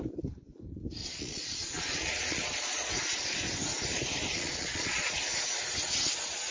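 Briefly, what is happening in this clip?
Pressurised gas hissing out at a well head where an injection hose is being sealed in with bags: two short hisses early on.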